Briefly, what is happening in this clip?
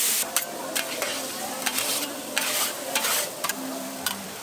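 Noodles stir-fried on a flat steel griddle.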